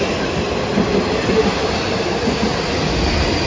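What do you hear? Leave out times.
Nishitetsu 9000 series six-car electric commuter train pulling away from a station: the traction motors' whine climbs steadily in pitch as it speeds up, over the rumble of the cars on the rails.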